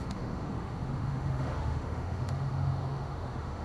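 Steady low background rumble, with a few faint clicks near the start. No elevator machinery is heard running.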